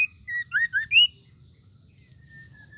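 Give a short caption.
White-rumped shama calling in short bouts: sharp dry clicks, often two or three together, the 'ketrekan' call, mixed with brief high whistled notes that slide down.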